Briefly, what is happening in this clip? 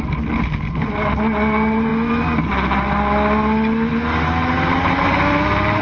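Turbocharged 20B three-rotor rotary engine of a Mazda RX-7 race car at racing speed, heard from onboard. Its pitch climbs again and again as it accelerates through the gears, dropping at each shift and lift-off. It is running on only 8 psi of boost after losing boost pressure.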